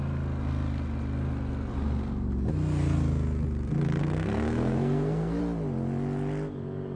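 Honda Rebel 1100's parallel-twin engine through a Coffman's Shorty slip-on exhaust, running steadily in second gear at about 30 mph. About two seconds in it accelerates, the pitch climbing, dropping at a gear change and climbing again, then falling away as the throttle closes near the end.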